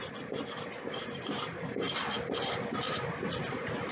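Marker pen writing a word on a whiteboard: faint scratchy strokes with a few light taps of the tip against the board.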